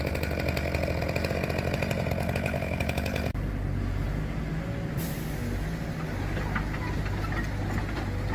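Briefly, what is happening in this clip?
Diesel machinery running steadily: a forestry tractor's engine drones at a low, even pitch.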